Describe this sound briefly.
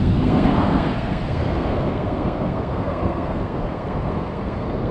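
Airflow buffeting the microphone of a camera on a paraglider in flight.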